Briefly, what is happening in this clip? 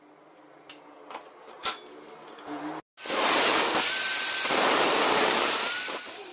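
Power tool cutting into a steel flat bar held in a vise: two long runs of loud grinding.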